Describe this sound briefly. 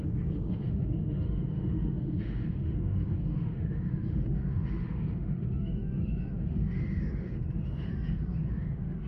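A gull roost calling: many overlapping gull calls from several birds at once, over a steady low rumble.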